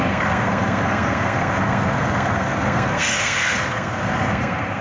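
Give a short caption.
Freightliner Columbia semi tractor's diesel engine idling.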